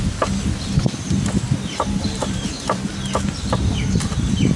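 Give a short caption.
Cleaver chopping spring onions and chillies on a wooden cutting board.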